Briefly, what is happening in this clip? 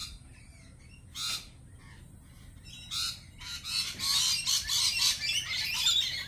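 Lorikeets screeching.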